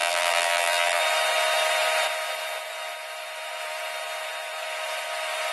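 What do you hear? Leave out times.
Angle grinder running steadily against the steel trommel drum, grinding out and blending cracks before welding.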